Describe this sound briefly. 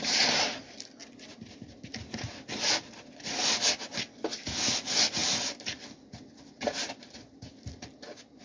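Hands rubbing and turning pieces of boneless pork rib in brown sugar and barbecue dry rub inside a plastic bowl: irregular scraping and rubbing strokes against the bowl.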